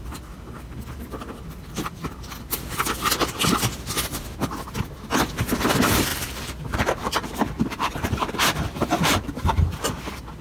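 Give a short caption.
A hobby knife scratching along the seal of a cardboard headphone box.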